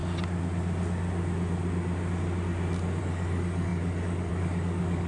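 Steady low drone from a MARC commuter train standing at the station, its diesel locomotive idling at an even pitch.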